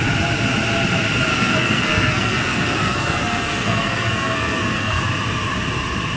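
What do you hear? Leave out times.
JR East suburban electric train running past at the platform, its motors whining in several tones that fall slowly in pitch over a low rumble of wheels as it slows down.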